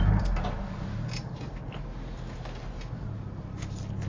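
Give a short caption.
A car engine starting and running, with a low steady hum.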